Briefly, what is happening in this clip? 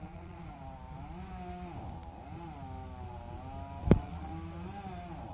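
Chainsaw running steadily while cutting, its engine pitch rising and falling with the load. A few sharp knocks come through.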